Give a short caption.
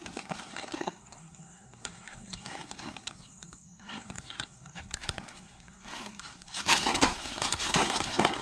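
A metal hook and a wire-mesh snake trap being handled: irregular clicking and rattling as the hook scrapes and knocks against the cage, with rustling of the plastic sack beneath.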